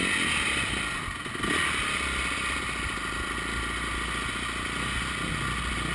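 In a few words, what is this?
motorcycle engine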